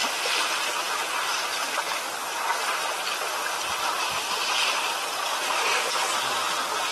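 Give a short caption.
African elephant cow and calf wading through shallow river water, their legs splashing and sloshing with each step.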